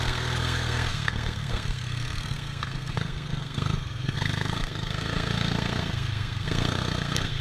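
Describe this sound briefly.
Racing ride-on lawn mower's engine running hard, heard from on board, with the machine rattling over the bumpy grass and dirt track. The engine note dips briefly a few times.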